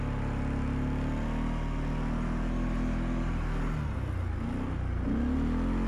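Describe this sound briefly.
A four-wheeler (ATV) engine running hard while the ATV is ridden through deep snow. The engine revs up and drops back again and again, its pitch rising and falling as the throttle is worked.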